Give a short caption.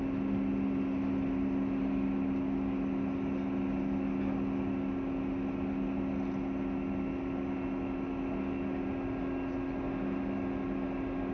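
Steady hum of a container ship's machinery: several constant low tones over a rushing noise.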